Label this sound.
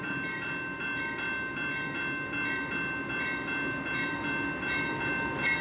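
freight train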